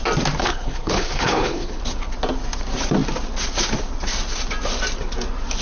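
Shovel digging and scraping into debris-strewn ground, with irregular knocks and scrapes as rubbish is pushed and pulled aside.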